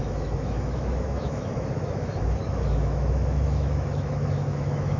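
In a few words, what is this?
engine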